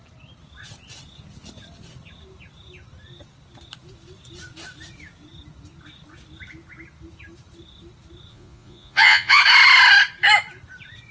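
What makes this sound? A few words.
rooster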